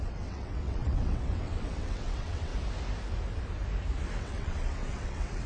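Big breaking ocean wave and whitewater rushing steadily, with wind buffeting the microphone and adding a deep rumble.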